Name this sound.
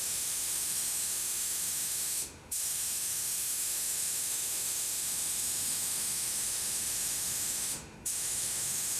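spray gun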